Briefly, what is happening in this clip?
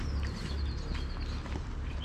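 Outdoor city street ambience while walking up a cobbled lane: a steady low traffic rumble, scattered footsteps, and faint bird chirps.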